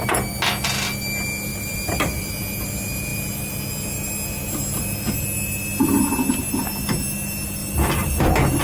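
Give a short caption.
Scattered clicks and knocks of brass plumbing fittings and copper pipe being handled, over a steady low hum with a faint whine that slowly rises in pitch.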